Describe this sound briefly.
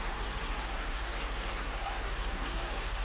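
Steady rushing hiss of large outdoor fountains.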